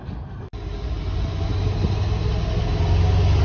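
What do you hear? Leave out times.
Train running on its rails, heard from on board. After a cut, a diesel multiple unit runs close past a station platform.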